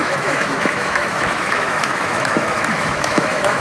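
Audience applauding steadily, with voices talking over the clapping.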